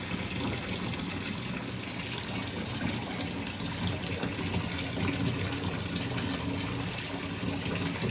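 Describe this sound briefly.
Bathtub faucet running hard into a tub, water pouring and splashing as the tub fills for a bubble bath.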